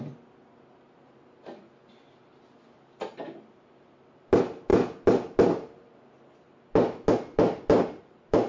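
Metal bakeware knocked sharply ten times, in quick runs of four, four and two, after a few softer taps.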